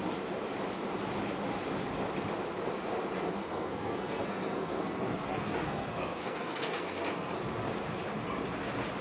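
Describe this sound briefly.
R68A subway cars rolling on the rails: a steady rumble of wheels on track.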